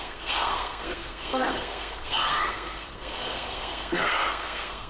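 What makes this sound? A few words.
breathing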